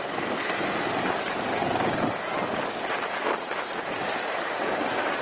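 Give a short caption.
Bell 412EPI twin-turbine helicopter with its four-blade main rotor running steadily at take-off power as it lifts off and climbs away.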